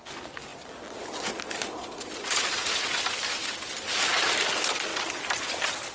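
Dry brushwood and leaf litter rustling and crackling as long cut branches are pulled from a pile of felled wood, with sharp cracks of twigs. It sets in about two and a half seconds in after a quiet start and is loudest just past the middle.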